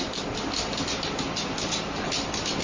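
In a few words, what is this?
animal paws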